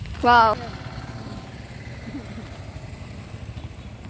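A short spoken phrase in the first second, then a steady low rumble of outdoor background noise.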